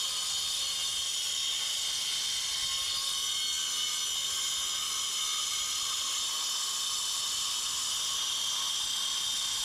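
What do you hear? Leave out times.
Electric angle grinder cutting through a concrete block, its disc running at a steady high-pitched whine with a hiss of grinding.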